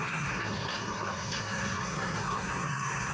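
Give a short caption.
Diesel engine of a JCB backhoe loader running steadily as its backhoe digs earth out of a truck bed. A few sharp knocks stand out.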